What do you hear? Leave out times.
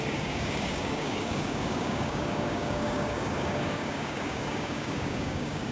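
Ocean surf.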